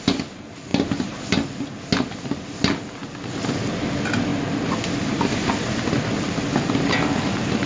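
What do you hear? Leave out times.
A spatula knocking and scraping against an iron wok as chunks of lamb and tomato are stirred.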